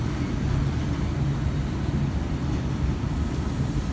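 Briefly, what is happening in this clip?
Eight-car V set electric double-deck train pulling out and rolling past, a steady rumble of motors and wheels on the rails that slowly grows louder as it gathers pace, with a few faint ticks.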